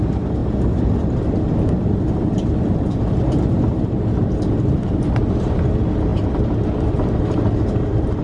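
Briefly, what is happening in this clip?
Airbus A330-200 airliner rolling out on the runway after landing, heard inside the passenger cabin as a steady, loud low rumble of engines, wheels and airframe.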